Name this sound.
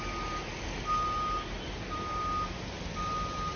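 shunting vehicle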